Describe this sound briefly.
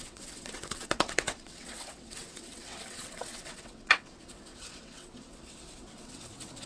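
Raw lamb leg being salted and rubbed by gloved hands in a clay bowl.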